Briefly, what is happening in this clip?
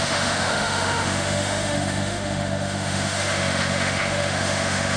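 Green Climber LV600 remote-controlled tracked slope mower, its Kohler engine running steadily under load while the front mulching head chews into dense vines and brush.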